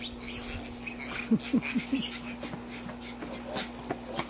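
A small animal running and calling: four quick short calls, each falling in pitch, about one and a half seconds in, among light scuffs and clicks.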